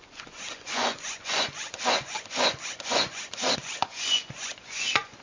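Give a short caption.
Hand air pump inflating an inflatable tent through a hose.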